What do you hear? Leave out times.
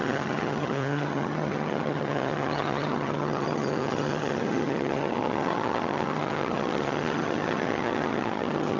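A train of Class 73/1 electro-diesel locomotives and 4TC coaching stock approaching and passing close by.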